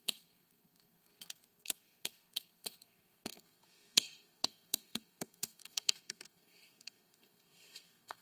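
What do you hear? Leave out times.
Plastic pool skimmer basket being banged against the ground: an irregular run of sharp knocks and taps.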